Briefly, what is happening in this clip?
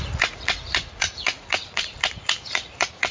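A wooden peg being knocked into a hole in a green wood pole.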